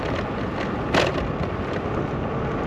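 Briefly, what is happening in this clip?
Steady rumble of road, wind and motor noise from a moped being ridden, with a few sharp clicks or knocks along the way.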